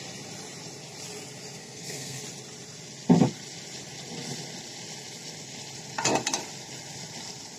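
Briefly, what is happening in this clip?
Chicken curry sizzling in a metal pot while roasted mung dal is stirred in with a metal spatula, which scrapes and knocks sharply against the pot a few times.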